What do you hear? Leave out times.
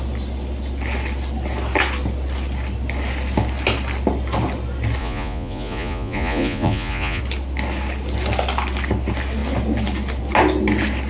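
A hand kneading and squishing raw minced chicken mixed with egg and spices in a bowl: wet squelching, with a few sharp clicks against the bowl.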